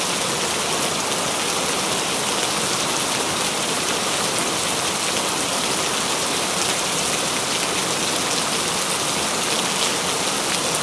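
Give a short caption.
Cauliflower kababs shallow-frying in hot oil in a non-stick pan: steady sizzling with fine crackle and a couple of sharper ticks.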